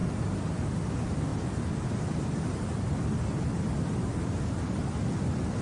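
Steady, deep rushing noise of a sleep white-noise track, even and unchanging, heaviest in the low range with little hiss on top.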